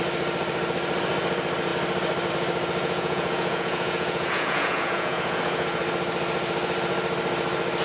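Mini pile driver running steadily, its engine and driving head making a fast, even pulse.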